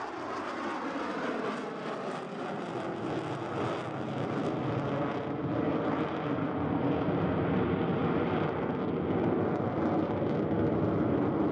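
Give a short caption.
Jet engines of a formation of F/A-18 Hornets flying past overhead.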